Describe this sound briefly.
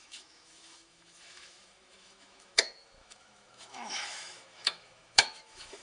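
Sharp metallic clicks and taps from a hand tool working the brake line and its retaining clip back into place on the rear strut bracket.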